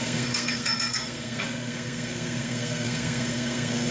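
Steady low machine hum from the shop. About half a second in comes a quick run of light, slightly ringing clinks as small hard tools are picked up off the workbench, then one more click.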